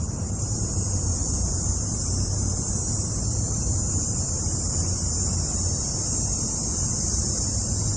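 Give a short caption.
Steady high-pitched drone of insects over a low background rumble.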